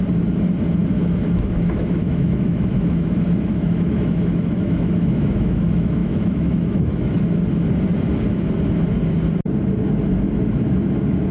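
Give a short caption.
Boeing 737-800's CFM56 turbofan engines and the rumble of its wheels on the runway, heard from inside the cabin as the jet turns onto the runway and accelerates on its takeoff roll.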